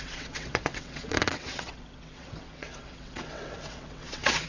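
Paper pages of a model kit's instruction booklet being handled and turned: short rustles and crinkles with a few sharp clicks, the strongest near the end.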